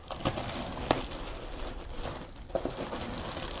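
Thin clear plastic bag crinkling and rustling as it is pulled open and off a backpack by hand, with a few sharp crackles.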